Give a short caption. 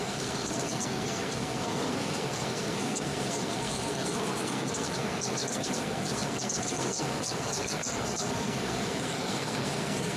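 Insects chirping in high-pitched trills that come and go over a quiet outdoor background.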